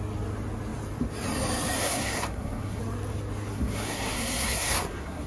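Metal putty knife scraping along the wooden floor of a drawer in repeated strokes about a second long, clearing dusty powder and debris.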